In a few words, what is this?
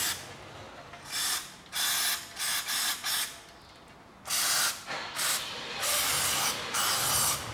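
aerosol spray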